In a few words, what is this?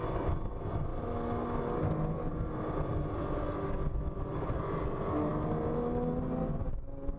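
car engine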